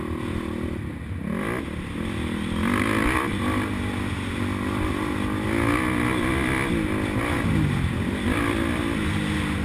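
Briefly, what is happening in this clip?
Yamaha motocross bike's engine heard from on board, revving up and dropping back again and again as it is ridden hard round a dirt track, with a couple of sharp knocks.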